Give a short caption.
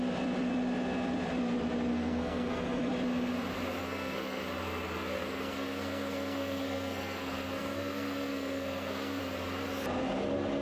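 Small jet boat's engine running steadily at high revs under heavy load while towing two boats, with rushing water.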